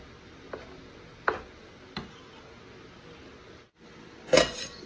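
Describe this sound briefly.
Chef's knife slicing crisp grilled pork belly on a wooden chopping board.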